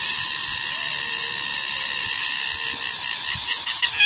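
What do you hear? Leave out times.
Insects droning steadily outdoors, a continuous high-pitched buzz.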